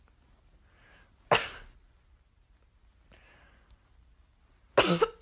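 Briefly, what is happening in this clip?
A person coughing.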